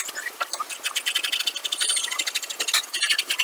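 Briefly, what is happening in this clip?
Scissors cutting through satin fabric: faint, repeated crunching snips of the blades through the cloth, with a few sharper clicks and light rustling of the fabric.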